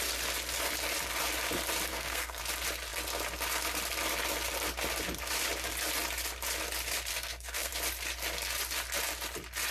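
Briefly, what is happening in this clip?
A plastic mushroom grow bag of colonized rye grain spawn being squeezed and kneaded by hand to break the grains apart. It makes a continuous, loud crinkling and crackling, dense with small crunchy clicks.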